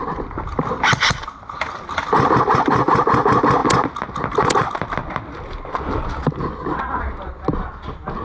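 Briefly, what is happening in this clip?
Airsoft game sounds: a busy run of sharp clicks and knocks from gear and movement.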